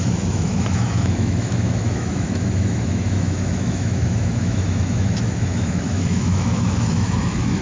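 A car engine idling close by: a steady low hum that holds even throughout.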